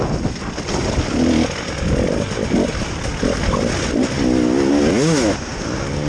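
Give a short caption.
KTM enduro motorcycle engine heard close up from the bike, revving up and down in short bursts as the throttle is opened and shut over rough ground.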